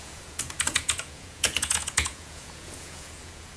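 Computer keyboard typing: two short bursts of keystrokes, then one more click near the end.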